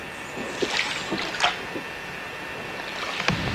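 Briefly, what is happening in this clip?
Rowboat being rowed on a calm river: oars dipping and splashing.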